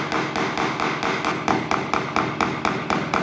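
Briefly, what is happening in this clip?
Small hammer tapping a nail through cotton canvas into a wooden frame.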